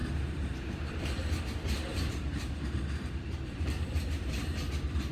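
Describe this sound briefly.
Freight train of flat wagons loaded with long steel rails rolling past: a steady low rumble and clatter of wheels on the track.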